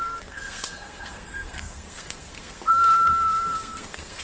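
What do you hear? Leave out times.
Single-note whistling.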